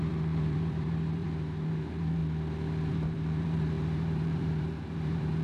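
Aston Martin sports car's engine idling steadily with the driver's door open, a constant low drone.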